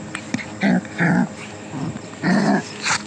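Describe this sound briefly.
Two puppies growling as they wrestle and mouth each other, in short repeated bursts with brief pauses between bouts.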